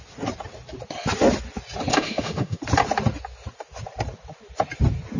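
Hands working blind behind a car's glovebox, fitting the plastic cover of the cabin air filter housing: scattered light clicks, knocks and scrapes of plastic, with a few louder knocks spread through.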